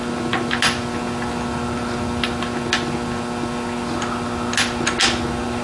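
A few sharp light clicks and taps of metal parts being handled on a machine table, the loudest two close together near the end, over a steady low electrical hum.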